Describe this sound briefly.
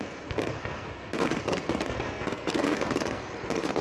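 Fireworks display.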